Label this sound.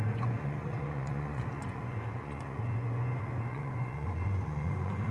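vehicle engine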